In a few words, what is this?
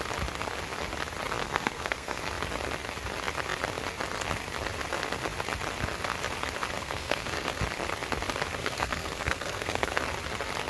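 rain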